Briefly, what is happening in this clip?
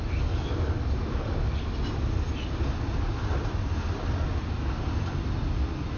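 Container freight train's wagons rolling past on the rails with a steady heavy rumble.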